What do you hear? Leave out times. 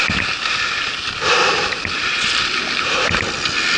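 Mountain bike rolling fast over a dry dirt trail: a steady rush of tyre and wind noise with frequent rattling clicks from the bike over the rough ground.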